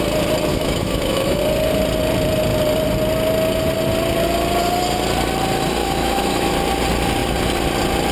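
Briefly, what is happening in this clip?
Rental go-kart's small engine running hard at speed, heard from the driver's seat. Its pitch climbs and drops several times as the driver accelerates down the straights and lifts for the corners.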